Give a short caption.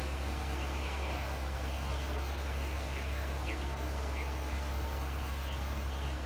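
Birds chirping over a steady low rumble.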